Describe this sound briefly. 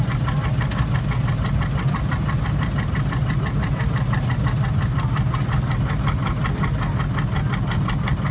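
Vintage John Deere tractor engine running steadily, with an even, rapid firing beat.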